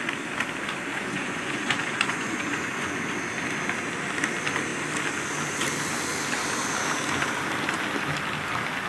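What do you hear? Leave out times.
Model trains running along the track close by: wheels rumbling and clicking over the rail joints, with a faint motor hum.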